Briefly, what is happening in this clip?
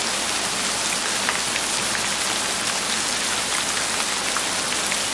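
Steady rain, a dense even patter, with a few scattered sharp pops from a crackling wood fire.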